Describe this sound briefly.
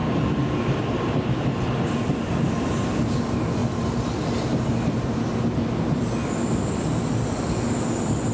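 Tokaido Shinkansen bullet train running through the station: a steady, dense rumble of wheels and running gear on the track.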